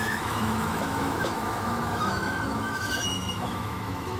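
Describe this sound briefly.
KiHa E120 diesel railcar rolling slowly past at close range as it pulls into a station, its engine and wheels running steadily, with short high squeals as it brakes.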